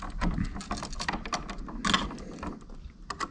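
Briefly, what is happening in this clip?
A screwdriver turning the terminal screws of a wall switch while the wires are handled: irregular small clicks and scrapes.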